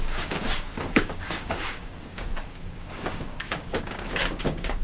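A fine paintbrush flicking short strokes across watercolour paper, a rapid series of scratchy brushing sounds with a few light knocks of the brush and hand.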